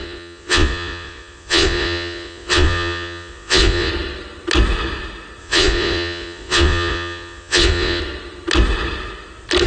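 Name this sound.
metronome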